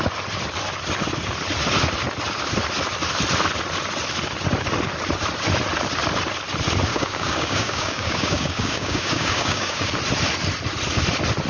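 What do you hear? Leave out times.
Steady wind and water noise aboard a moving boat: wind buffeting the microphone and water washing past the hull, over the low rumble of the boat's engine.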